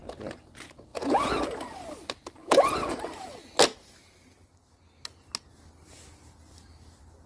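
Two pulls on the recoil starter of a Yardworks 950W inverter generator, a second or so apart. Each time the small four-stroke engine turns over with a whir that rises and falls in pitch but does not catch. A sharp click follows about three and a half seconds in.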